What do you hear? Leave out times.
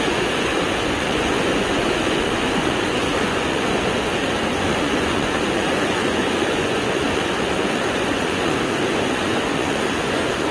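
Fast, turbulent river water rushing and churning, a steady noise.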